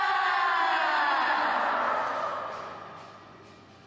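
A group of girls' voices together calling out one long cry whose pitch falls slowly, fading away about three seconds in.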